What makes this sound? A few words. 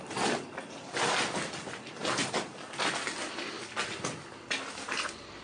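handling noise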